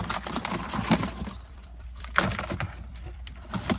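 Live blue crabs clattering and scrabbling in a container: an irregular run of clicks and knocks.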